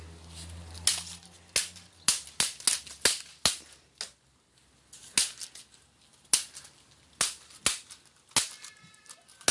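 Plastic toy sword blades striking each other in a play sword fight: a string of irregular sharp cracks, a dozen or more. A low hum stops about one and a half seconds in.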